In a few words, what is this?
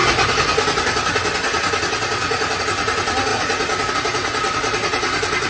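diesel engine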